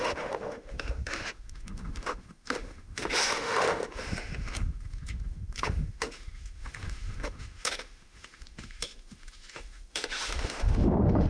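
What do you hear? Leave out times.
Metal ladle stirring food in a steel pot, clinking and scraping against the pot's sides, with two longer scraping stretches.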